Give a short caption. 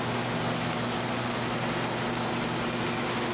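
Steady low mechanical hum, unchanging throughout, with a few held tones in it.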